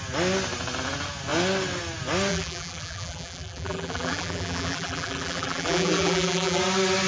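Two-stroke Yamaha 125ZR motorcycle engine revved in four short blips, then held at high revs for about two seconds near the end as the bikes launch.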